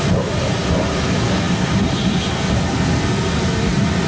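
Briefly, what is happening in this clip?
Passenger coaches of a steam-hauled train rolling past close by: a steady rush of wheels running on the rails.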